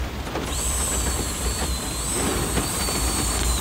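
A long, faint draw on a disposable THCA vape, about three seconds, with a thin, slightly wavering high whistle from the device's airflow over a soft hiss.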